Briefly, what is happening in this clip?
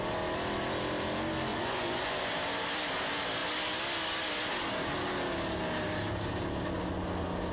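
Dirt late model race car's V8 engine at racing speed, heard from inside the car over loud tyre and wind noise.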